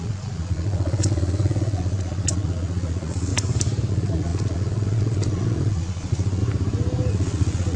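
A motor engine running steadily at low pitch, growing a little louder about half a second in, with a few short sharp clicks over it.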